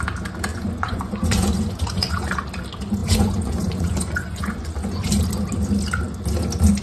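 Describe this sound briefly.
Kitchen tap running into a sink while a porcelain cup is washed under the stream, with scattered light knocks of china against the sink.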